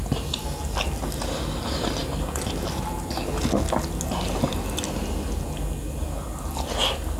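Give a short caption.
Close-miked mouth sounds of a man eating kottu roti by hand: irregular wet smacks, bites and crunches as he chews, a few louder than the rest. A steady low hum runs underneath.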